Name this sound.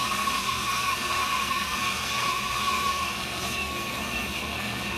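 band saw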